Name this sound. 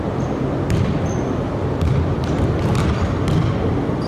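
basketball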